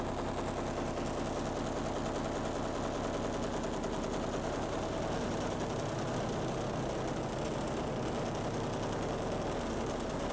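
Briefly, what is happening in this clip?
A 15-inch subwoofer in a ported welded-steel box playing loud, continuous bass.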